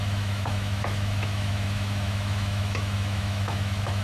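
Wooden spatula stirring chopped chicken in a nonstick frying pan, knocking sharply against the pan about six times at uneven intervals. A steady low hum runs underneath.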